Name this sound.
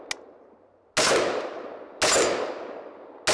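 rifle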